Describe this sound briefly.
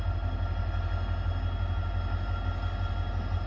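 WDP-4D diesel-electric locomotive, with an EMD 710 two-stroke V16 engine, running under load as it pulls a passenger train away from the platform.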